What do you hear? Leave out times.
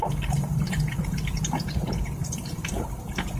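A person chugging from a 25-ounce can of malt liquor: quiet liquid trickling and sloshing in the tipped-up can, with scattered small clicks.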